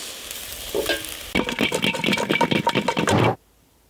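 Wooden spatula stirring and scraping grilled pork and sliced onions in an enamel pot: a knock about a second in, then a quick run of scrapes with the pot ringing, cut off suddenly near the end.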